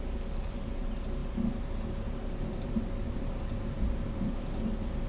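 Several faint single computer mouse clicks, spaced irregularly, over quiet room tone with a faint steady hum.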